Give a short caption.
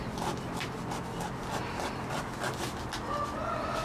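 Kitchen knife cracking into the tough, spiky husk of a durian, a scatter of short sharp clicks and crackles.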